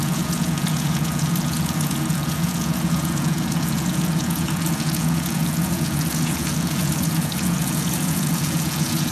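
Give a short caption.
Fish shallow-frying in oil in a pan: steady sizzling with many fine crackles and pops, over a steady low hum.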